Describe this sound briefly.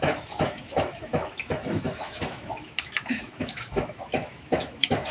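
Close-up eating sounds: a hand squeezing and stirring water-soaked pakhala rice in a steel bowl, with wet splashes, among chewing and lip smacks in a quick run of short clicks.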